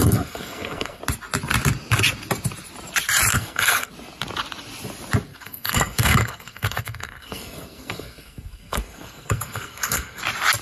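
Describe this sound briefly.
Black plastic clip-on ferrite core cases being handled and set down on a mat: irregular clicks, taps and short scrapes.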